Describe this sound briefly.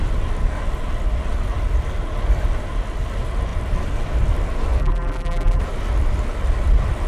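Wind buffeting the microphone of a moving bicycle: a steady low rumble.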